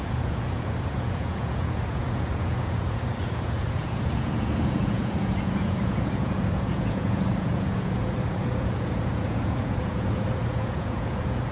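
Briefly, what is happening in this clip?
Steady insect chorus.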